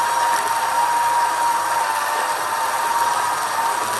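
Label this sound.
shopping cart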